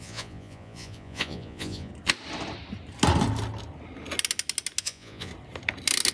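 Socket ratchet wrench clicking in short bursts as it undoes the fastener on a Triumph TR7 transmission mount, with a fast run of even clicks a little past the middle. A short rasping noise comes about three seconds in.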